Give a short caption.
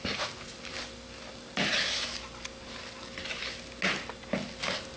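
Wet, sticky bread dough being mixed and worked by hand in a bowl: irregular squelches and soft smacks, with scattered short knocks against the bowl.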